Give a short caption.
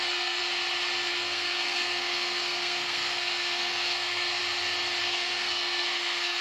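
Corded rotary hammer drill running steadily as it bores into ceramic wall tile, an even motor whine with a grinding hiss.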